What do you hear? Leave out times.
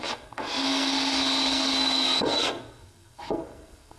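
Cordless drill-driver driving a screw through the sled base into the plywood fence.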